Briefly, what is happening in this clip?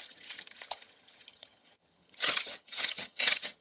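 Slime squeezed and kneaded by hand.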